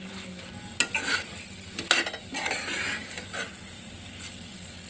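A metal spatula stirring chicken chilli in a kadai over the heat, the sauce sizzling. It clacks sharply against the pan about one second and two seconds in, with smaller scrapes between, then the stirring eases and a steady, quieter sizzle remains.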